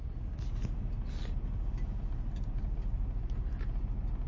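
Steady low rumble of a semi truck's diesel engine idling, heard from inside the cab, with a few faint light clicks and scrapes from handling the food and plate.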